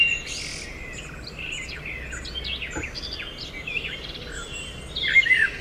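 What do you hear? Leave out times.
Small songbirds chirping and calling, several at once, with short chirps, trills and quick runs of repeated notes coming in bursts between quieter spells.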